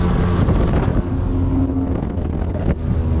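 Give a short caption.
Bratt jet boat's engine running steadily at speed under way.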